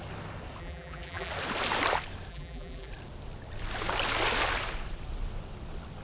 Soundscapes > Nature
Soft Waves On A Sand Beach Slowly Getting Stronger
Recorded with Zoom H6 XY-Microphone. Location: Aegina / Greece; placed on the beach near the waves
field-recording, beach, water, waves, nature, sea, ocean, sand